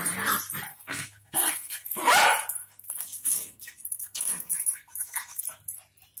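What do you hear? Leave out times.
Two dogs barking and yipping at each other in play, in short irregular bursts.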